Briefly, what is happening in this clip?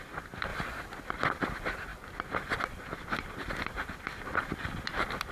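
German Shepherd walking on a rocky path.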